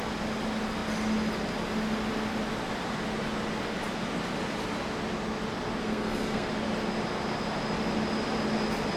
at the entrance of the station, tickets-printing machines, minimetrò passing nearby, people going inside the station.
Perugia, Italy, 23 May 2014, ~14:00